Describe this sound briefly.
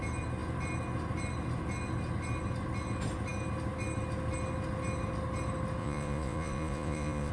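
Diesel-electric locomotive engine running steadily, heard from inside the cab as the locomotive rolls slowly along the track.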